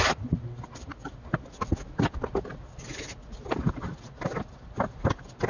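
A hand brushing across a floured plastic craft mat with a short swish at the start, then faint scattered taps and knocks of dough and tools being handled on the mat, with another brief swish about three seconds in.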